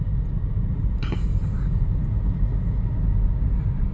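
Car driving on a rough dirt road, heard from inside the cabin: a steady low rumble of engine and tyres. A brief hiss about a second in.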